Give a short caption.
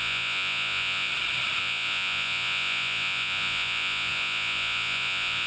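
Steady, unbroken rushing noise of a twin-turbine HH-60 Pave Hawk helicopter in level flight, with the engine and rotor noise mixed with a hiss of airflow over the microphone.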